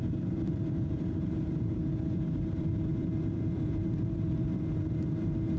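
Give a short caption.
Boeing 737-800's CFM56-7B jet engines heard from inside the cabin.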